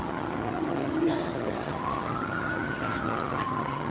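A wailing siren, one tone slowly rising and falling in pitch, about one sweep every four seconds.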